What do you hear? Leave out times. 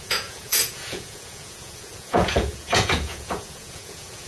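Scattered metal clicks and knocks as a hex key and parts are handled against a small milling machine's table and saddle.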